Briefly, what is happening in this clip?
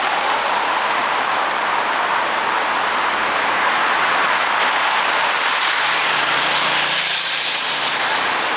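Steady city street traffic noise at night, a continuous rush of engines and tyres.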